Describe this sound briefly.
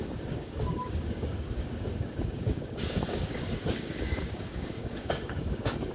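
Passenger train running along the track, heard from on board: a steady rumble with the clickety-clack of wheels over rail joints and stretches of louder hiss now and then.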